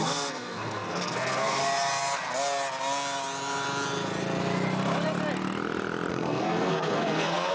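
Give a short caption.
Small dirt bike engines revving on the track, their pitch sweeping up and down again and again as the riders open and close the throttle through the turns.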